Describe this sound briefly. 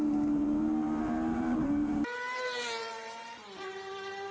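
Sport motorcycle engine pulling away and accelerating through the gears.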